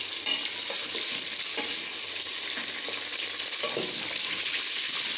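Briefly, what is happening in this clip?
Mutton pieces sizzling as they fry in hot oil with browned onions in a pressure cooker, being browned (bhuna) while a wooden spoon stirs and knocks against the pot.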